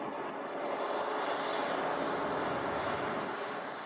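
Airliner passing, its engine noise swelling to a peak about two seconds in and then easing off.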